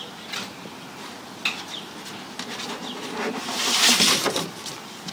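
A bulldog puppy sliding down a plastic toddler slide: a brief swishing rush about three and a half seconds in as it goes down, then a few light knocks as it lands on the wooden deck. Birds chirp in short notes throughout.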